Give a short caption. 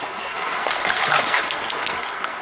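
River water running steadily around a wading angler's legs and hands.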